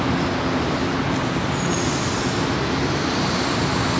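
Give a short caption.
Metro train standing at the platform with its doors open, its onboard equipment giving a steady low hum over a constant rumble.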